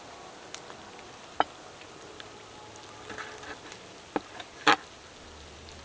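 A few short, sharp clicks or knocks over a low steady background, the loudest about five seconds in.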